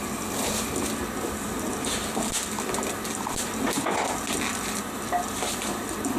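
Pot of shijimi (corbicula) clams boiling under its lid: a steady bubbling hiss, with two sharp clicks about a second apart near the middle and a few lighter ticks.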